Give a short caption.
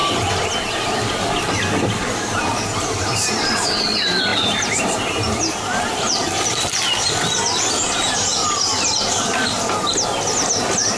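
Rainforest ambience of birds calling and insects.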